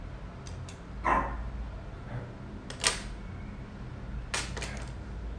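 A few short, sharp clicks and taps as makeup brushes and products are picked up and set down, the loudest about two and a half seconds in, over a faint low hum.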